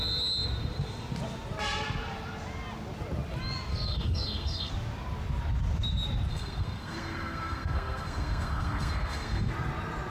Walking into the sports complex
Guatemala, 10 July 2010